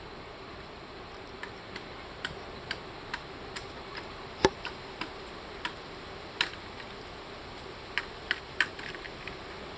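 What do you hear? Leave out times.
A knife blade striking and stripping a long bamboo pole to clean off its side shoots.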